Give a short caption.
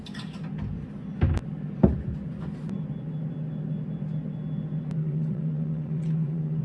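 Small kitchen handling sounds over a steady low hum.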